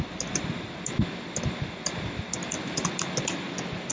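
Computer keyboard being typed on: a run of light, irregular key clicks as a file name is entered.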